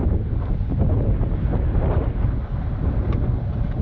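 Steady wind buffeting the microphone on the deck of a sailing yacht under way, with water washing along the hull beneath it.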